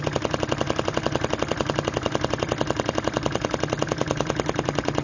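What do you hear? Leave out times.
Small flame licker (vacuum) engine, converted from an old RC glow engine, running fast on a torch lighter's flame with a rapid, even mechanical clatter.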